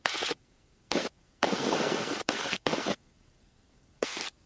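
Aircraft intercom audio with the headset microphone's squelch opening and cutting off: about six short bursts of hiss that start and stop abruptly, with near silence between them.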